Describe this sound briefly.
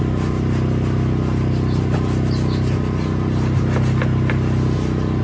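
Steady low mechanical hum, like a motor running at constant speed, with a few sharp clicks and light handling noise over it.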